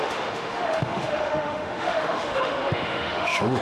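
Football match ambience: faint crowd and player voices over an even stadium noise. A ball is struck with a sharp thud about a second in and again near three seconds.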